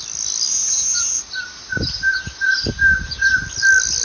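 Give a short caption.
Wild birds singing and calling.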